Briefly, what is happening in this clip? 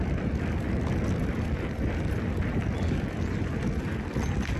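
Bicycle riding.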